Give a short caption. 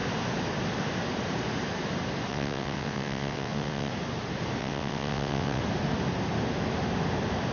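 Ocean surf breaking and washing over a rocky, sandy shore.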